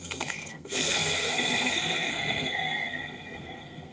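A woman's long, slow exhale, starting about a second in and fading away over a couple of seconds.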